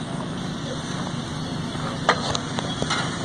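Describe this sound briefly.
Small engine running steadily, a low even hum, with faint voices of people and a few light clicks.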